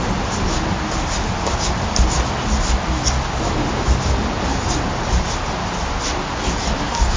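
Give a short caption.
A stack of baseball trading cards being thumbed through by hand, with soft papery rubbing and many quick flicks as the cards slide off one another.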